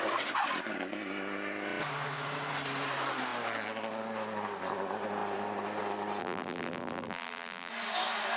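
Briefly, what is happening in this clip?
Rally cars at full throttle, one after another, engines revving high and changing pitch through gear changes as each passes, starting with a Subaru Impreza.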